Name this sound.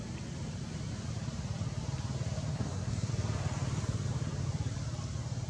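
rumble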